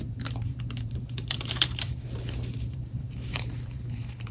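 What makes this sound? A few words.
paper and foil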